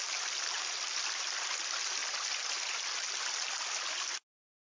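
Shallow, fast-flowing river running over stones: a steady hiss and rush of water that cuts off abruptly near the end.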